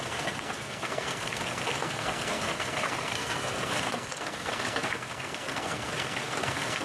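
Heavy rain in a hailstorm pouring onto the patio and the plant pots: a dense, steady hiss of drops, thick with small ticks of impacts.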